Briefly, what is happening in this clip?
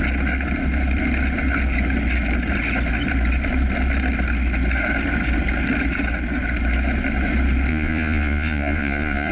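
ATV engine running steadily while the quad rides along at trail speed: a loud, even drone.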